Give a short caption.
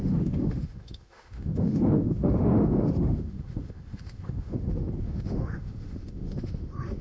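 Horse's hooves clopping on gravel as it walks.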